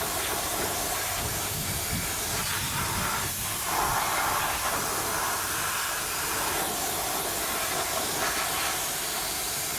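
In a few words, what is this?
pressure washer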